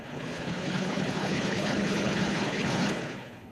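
Small plastic electric fan switched on, spinning up to a steady rush of air with a low motor hum, then dying away near the end.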